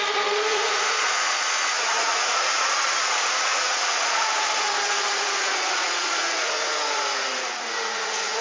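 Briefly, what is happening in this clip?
Racing motorcycle engines.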